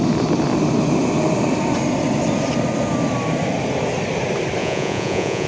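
Steady rushing of a swollen, fast-flowing muddy river, an even noise with no breaks.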